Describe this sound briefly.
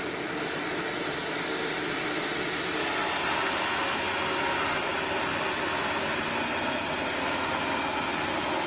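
Twin Pratt & Whitney PT6A turboprops of a Beechcraft King Air 350ER (USAF MC-12W) running as the aircraft taxis: a steady turbine whine with propeller drone.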